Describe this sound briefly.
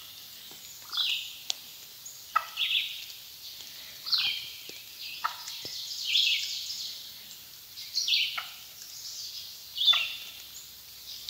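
Hen wild turkey calling.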